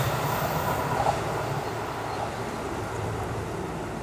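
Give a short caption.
Diesel multiple unit passing by, its engine drone and its wheels clicking over the rail joints.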